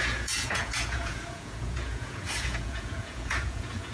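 Light clicks and knocks of a visible gas pump's top and chrome arm being worked into place on the pump: a quick cluster in the first second, then two more spaced out, over a faint low hum.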